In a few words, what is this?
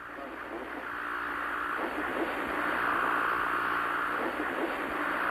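TV static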